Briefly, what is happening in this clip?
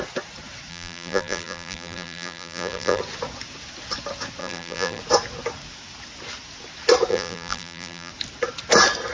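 German Shepherd puppy chewing and licking chicken out of a stainless steel bowl: wet smacking and many sharp clicks of teeth and tongue against the metal.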